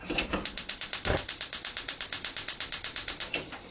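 Gas hob's spark igniter clicking rapidly as the burner under a saucepan of water is lit, about ten sharp clicks a second for roughly three seconds, stopping shortly before the end.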